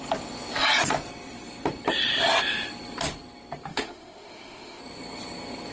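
Handling noises from a Kreg plunge saw on its guide track: a few plastic clicks and knocks, a short rattle and a scraping rub, with a sharp knock about three seconds in.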